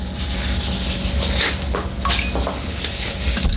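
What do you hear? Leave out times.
Kitchen handling sounds.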